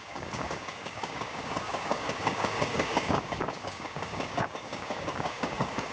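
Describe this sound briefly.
Moving passenger train: coach wheels clattering over the rail joints under a steady rush of running noise, heard from an open coach window.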